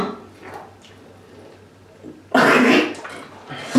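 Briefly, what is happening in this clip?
Harsh coughing in three bursts.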